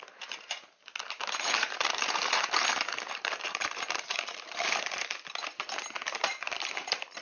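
Clear plastic bag crinkling as a small set of gold-coloured metal cutlery (spoon, fork and tongs) is worked out of it, the metal pieces clinking together. The crackling starts about half a second in and runs densely after that.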